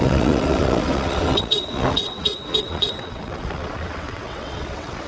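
Street traffic noise with a vehicle horn giving about six short, quick beeps about one and a half seconds in. A quieter steady traffic hum follows.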